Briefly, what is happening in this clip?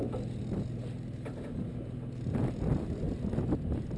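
Steady low hum of a fishing boat's engine under wind buffeting the microphone, with a few scattered knocks and bumps.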